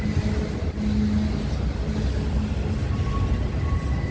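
A passing train's steady rumble, with a thin high-pitched wheel squeal that fades out at the start and comes back near the end.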